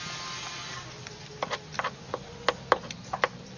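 Eating sounds close to the microphone: a run of irregular short clicks and smacks from chewing, starting about a second in, over a faint low hum.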